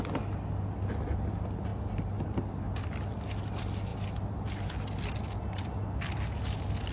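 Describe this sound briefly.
Handling and unboxing noises: cardboard gift boxes and ribbon being scraped and tapped.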